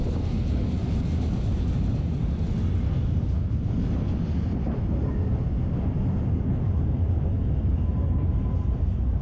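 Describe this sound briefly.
Tram No. 47, a 1906 double-decker, gives a steady low rumble as its wheels run along the rails.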